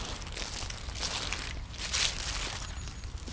river Drava, Dvorjane - dry leaves, willow, poplar, walking